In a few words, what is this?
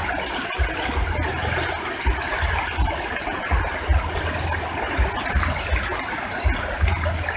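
river current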